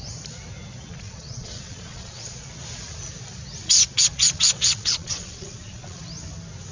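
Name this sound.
bird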